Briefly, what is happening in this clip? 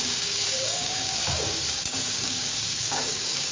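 Chopped capsicum and onion sizzling in mustard oil in a steel kadai, stirred with a perforated metal ladle that scrapes the pan.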